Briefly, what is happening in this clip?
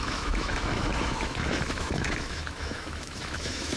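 Mountain bike rolling along a dirt trail: the tyres run over the ground with many small clicks and rattles from the bike, under a steady low rumble.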